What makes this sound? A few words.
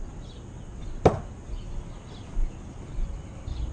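throwing knife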